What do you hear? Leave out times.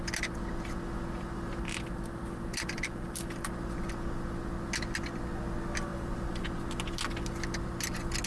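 Scattered, irregular light clicks and knocks of wooden drawer boxes and hand tools being handled and fitted against a cast iron frame on a workbench, over a steady low hum.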